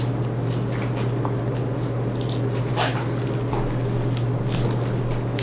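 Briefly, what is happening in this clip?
Wet squelching and tearing of beef fat and connective tissue as a boning knife works along the seam and the brisket is pulled away from a beef forequarter, with a few short sharp ticks. A steady low hum underlies it.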